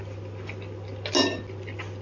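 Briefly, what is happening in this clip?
Metal knife and fork clinking and scraping against a ceramic plate while cutting through food. The clinks are scattered.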